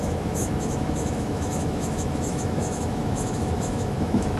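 Marker pen writing on a whiteboard, faint: an irregular run of short, high scratchy strokes as a word is written in cursive.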